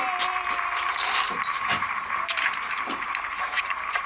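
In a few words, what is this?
baby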